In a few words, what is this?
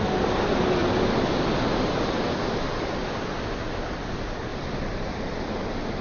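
water ambience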